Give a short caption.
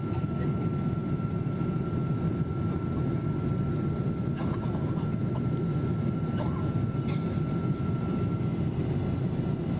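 Steady rumbling roar of a Boeing 777-200's jet engines and rushing airflow heard inside the passenger cabin in flight.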